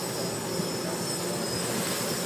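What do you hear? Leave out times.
Hexacopter's electric motors and propellers running with a steady buzz as it flies low.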